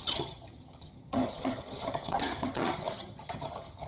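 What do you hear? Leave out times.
Cardboard toy box and insert being handled and pulled apart by hand, with black plastic fastening tabs being worked loose.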